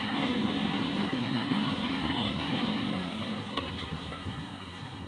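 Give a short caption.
Self-loader truck's diesel engine running.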